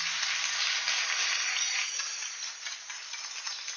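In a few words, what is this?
applause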